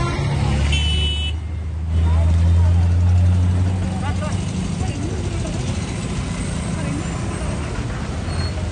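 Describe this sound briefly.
Street traffic: motor vehicle engines running with horns honking, and people's voices.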